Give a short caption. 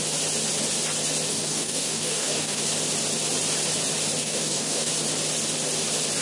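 Yanmar RHS40DL brown rice husker running steadily: an even machine hum with a wide hiss over it, unchanging throughout.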